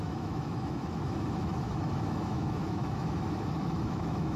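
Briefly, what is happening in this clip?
Steady low rumble inside the cabin of a Boeing 747-400ER on approach, from its engines and the rush of air past the wing with the flaps extended.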